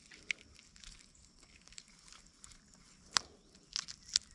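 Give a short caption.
Scattered light clicks and rustles of hands handling a freshly caught white bass close to the microphone.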